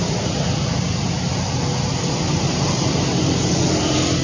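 Steady low rumbling background noise with a faint hiss above it, unchanging and without distinct events.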